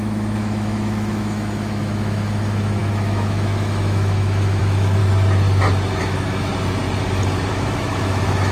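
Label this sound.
aircraft tug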